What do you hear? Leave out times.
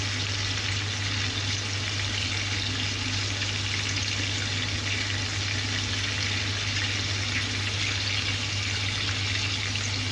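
Marinated chicken pieces frying in bubbling oil in a cast-iron skillet: a steady, even sizzle and crackle, over a constant low hum.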